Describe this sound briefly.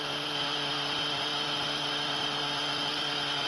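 SH PT21-P3 nitro glow engine (3.48 cc two-stroke) on a 1/8 buggy, revving up and down again and again as the car is driven.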